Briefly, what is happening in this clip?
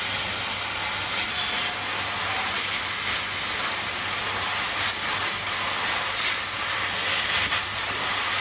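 CNC laser cutting machine cutting brass sheet: a loud, steady hiss of assist gas jetting from the cutting nozzle, with a low steady hum underneath.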